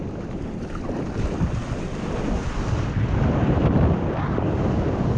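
Wind buffeting the camera microphone over rushing surf and spray as a kayak rides a breaking wave. The noise grows a little louder toward the end.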